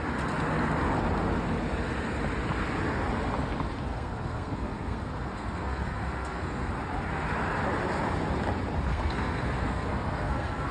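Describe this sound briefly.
City street traffic.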